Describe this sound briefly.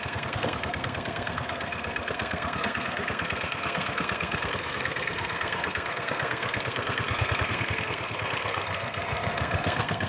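Single-cylinder Dongfeng diesel engine of a Quick Impala hand tractor running steadily under load as the tractor ploughs through a flooded rice paddy, with an even, rapid firing beat.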